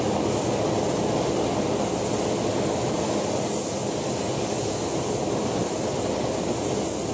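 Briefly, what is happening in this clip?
JetCat PHT2 helicopter turbine running in an RC scale Alouette II model, with its main rotor turning. It makes a steady high whine over a broad rushing noise.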